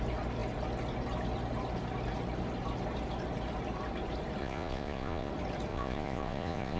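Fish aquarium water trickling and splashing steadily, with scattered small plinks of drips, over a low steady hum.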